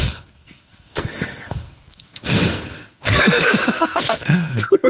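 Two men laughing: a sharp outburst at the start, a breathy exhale a couple of seconds in, then hearty, continuous laughter over the last two seconds.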